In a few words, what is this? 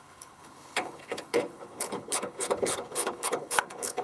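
ratchet wrench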